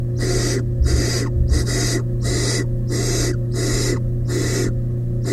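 Barn owl nestlings giving their rasping, hissing begging calls ("snoring"), repeated steadily at about two hisses a second, over a steady low hum. A couple of soft thumps come about a second in.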